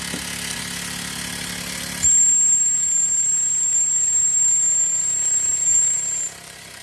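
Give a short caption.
Mamod SR1 toy live-steam roller's single oscillating-cylinder engine running steadily without moving, with a continuous hiss of steam.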